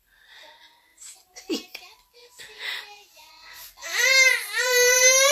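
Baby crying: after a few faint sounds, one long, loud, high-pitched wail begins about three and a half seconds in and lasts about two seconds.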